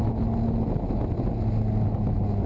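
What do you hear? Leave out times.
Ferrari F430's V8 engine heard from inside the cabin on a track lap, running hard at a fairly steady pitch.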